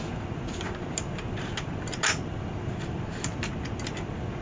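Clicks and light knocks from an opened Atari 1050 floppy disk drive being handled and its front mechanism worked by hand, with one sharp click about two seconds in.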